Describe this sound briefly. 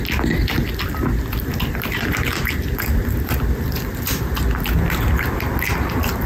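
Miniature dachshund chewing and crunching diced summer vegetables: an irregular run of faint, crisp crunches and clicks.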